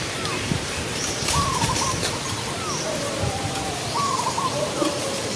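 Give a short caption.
Forest birds calling.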